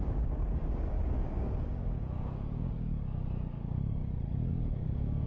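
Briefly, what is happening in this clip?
Yamaha Tracer 9 GT's 890 cc three-cylinder engine running at low road speed, with wind and road noise on a helmet-mounted camera microphone.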